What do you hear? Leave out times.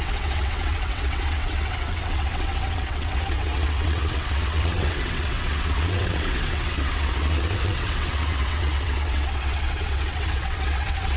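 Aero engine in a vintage car chassis starting: a short low churn of cranking.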